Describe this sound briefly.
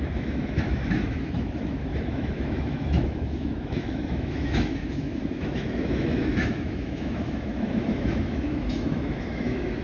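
Freight train of autorack cars rolling past close by: a steady rumble of steel wheels on rail with scattered sharp clicks and clanks.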